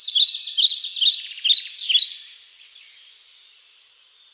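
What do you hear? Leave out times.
Birds singing.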